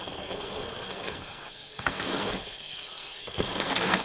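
Bicycle riding over dirt jumps: tyres rolling on dirt and the freewheel hub ticking as it coasts, with louder rushes about two and four seconds in.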